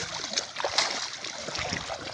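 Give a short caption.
Water sloshing and splashing as a net packed with bighead carp is dragged through shallow water.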